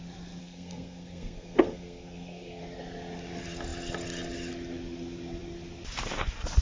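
Spinning reel being wound in with a steady whir of gears, after a click about two seconds in. The whir stops near the end, followed by irregular clicks and knocks of tackle handling.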